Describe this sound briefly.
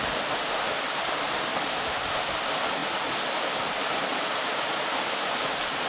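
Waterfall spilling down a rock face into a pool: a steady, even rush of falling water.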